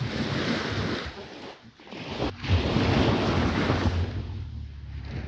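Wind buffeting the microphone over surf washing on the beach, swelling and easing in gusts with a heavy low rumble.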